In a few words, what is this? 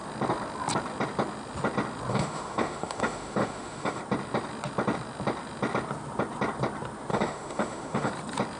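clicks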